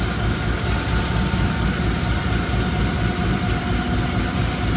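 Diesel engine of a Czech class 749 'Bardotka' locomotive running steadily under power as the train pulls away from a station, heard from the cab.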